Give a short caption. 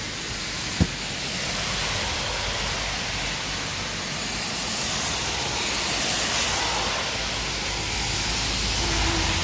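Heavy rain pouring onto a wet road, a steady hiss, swelling now and then as cars pass with tyres hissing on the wet asphalt.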